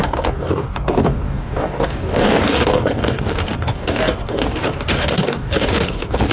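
Small hard plastic action figures clicking and tapping on a plastic folding table as they are picked up and set down one after another, with a rustle of handling through the middle.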